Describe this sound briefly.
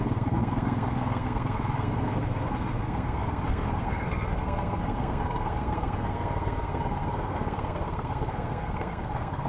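Royal Enfield Classic 500's single-cylinder engine running steadily under way through a Hitchcock's aftermarket exhaust.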